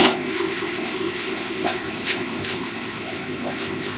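A spatula scraping and knocking against a nonstick frying pan as a stack of parathas is lifted and turned. The loudest scrape comes just after the start and a lighter one about two seconds in, over a steady mechanical hum.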